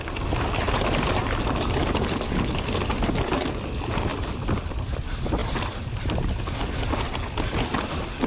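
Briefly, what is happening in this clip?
Wind buffeting the microphone of a chest-mounted camera on a mountain bike descending at speed, over the rush of tyres on a dry dirt trail and scattered knocks and rattles from the bike.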